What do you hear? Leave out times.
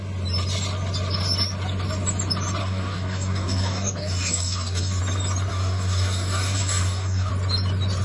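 Komatsu D51PX bulldozer's diesel engine running steadily at working load, with a few faint knocks.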